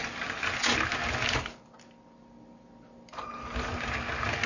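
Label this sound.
toy train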